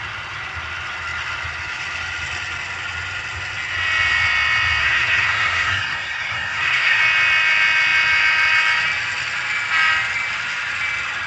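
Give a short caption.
HO-scale model diesel locomotive's SoundTraxx Tsunami2 sound decoder sounding its horn in the grade-crossing pattern: long, long, short, long. After the last blast comes a steady rushing, clattering noise as the model locomotive and cars pass close by.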